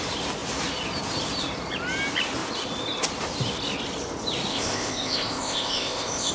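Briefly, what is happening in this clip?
Garden birds chirping and singing.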